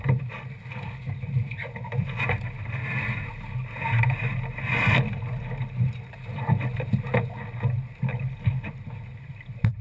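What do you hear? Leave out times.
Water rushing and slapping along a Mercury-class sailboat's hull as it sails under way, with a few sharp knocks from gear aboard.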